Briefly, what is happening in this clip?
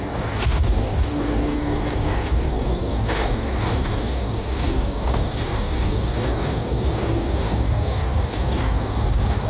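Steady high-pitched insect chorus, one unbroken trill.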